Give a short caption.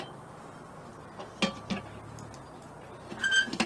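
A few scattered clinks and knocks from metal parts being handled, two of them with a short metallic ring.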